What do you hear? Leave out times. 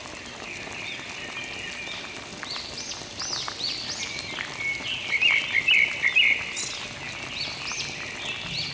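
A thin stream of water trickling from a plastic tube onto a toy tractor, a steady soft splashing.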